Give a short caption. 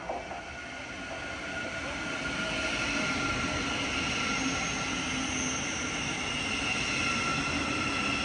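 Great Northern electric multiple unit running into the platform and slowing. High whining tones ride over the rumble of the wheels and fall slowly in pitch.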